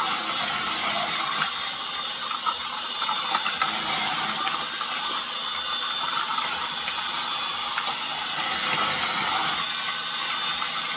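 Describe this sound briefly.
KitchenAid food processor running with its shredding disc, grating baby carrots fed down the feed tube, a loud steady rattling whir.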